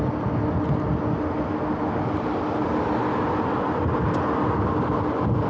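Wind buffeting the microphone and tyre noise from an electric mountain bike riding at speed, with a steady hum underneath. A car passes close by about halfway through, swelling the noise and then fading.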